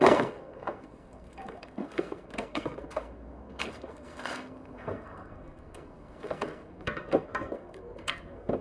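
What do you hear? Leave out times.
A hand trowel scooping and scraping soil, with soil and a potted plant knocking into a plastic planter box: a run of irregular scrapes and knocks.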